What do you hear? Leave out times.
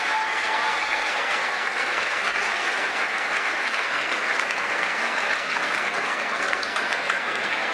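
An audience applauding steadily: many people clapping at once.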